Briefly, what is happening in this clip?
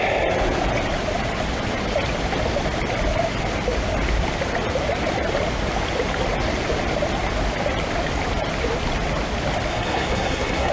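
Shallow river water running faintly and steadily over a weedy bed.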